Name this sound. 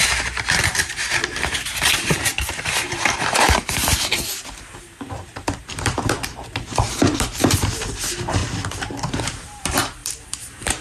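paper rustling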